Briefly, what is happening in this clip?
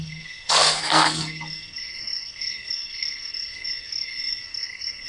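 Night insects chirping steadily in several pulsing high tones.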